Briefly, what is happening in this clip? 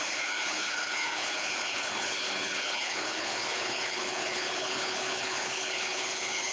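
Electric angle grinder running continuously under load, its disc grinding steel with a steady motor whine and a harsh rasp, smoothing down freshly welded metal on a tractor part.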